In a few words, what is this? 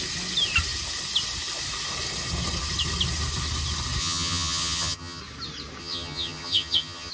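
running water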